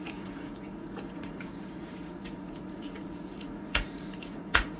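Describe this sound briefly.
Raw pork shoulder being handled and turned over on a wooden cutting board: soft wet squishing, with a few sharp knocks as the meat is set down, over a faint steady hum.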